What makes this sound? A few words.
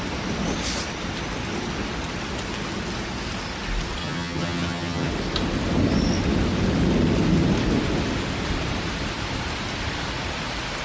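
thunder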